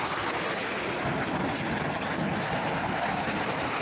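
Military jet aircraft passing close, its jet engine noise a loud, steady roar.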